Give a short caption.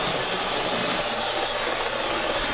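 Bachmann 00 gauge Class 350 Desiro model running fast, its Olivia's DCC sound decoder playing the electric unit's traction and rail sounds over the noise of the model's wheels on the track.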